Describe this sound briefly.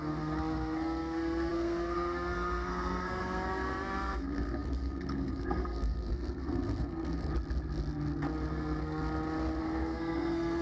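Race car engine heard from inside the cockpit, running hard at speed.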